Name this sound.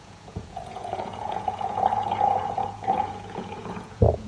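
thermos flask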